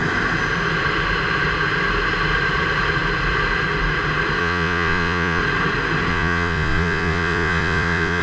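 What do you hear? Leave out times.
Steady in-flight cockpit noise of an F-15 fighter jet: the constant drone of the jet engines and airflow.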